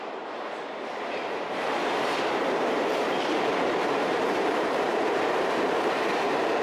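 Bombardier R179 subway train running along the station platform: a steady rumble of wheels on the rails that grows louder about one and a half seconds in and then holds steady.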